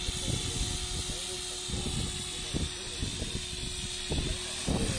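Radio-controlled model helicopter flying: a steady high motor whine that wavers slightly in pitch, with a lower steady hum, over heavy wind buffeting on the microphone.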